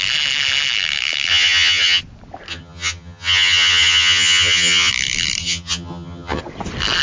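Fishing reel's drag buzzing as a hooked fish pulls line off, in two runs of about two seconds each and a short burst near the end.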